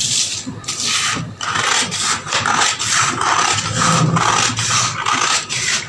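Large tailoring scissors cutting through paper to cut out a pattern piece: a steady run of snips, about two a second.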